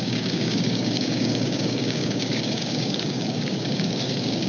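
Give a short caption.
Steady outdoor background hiss with faint scattered crackling, unchanging throughout; no distinct event stands out.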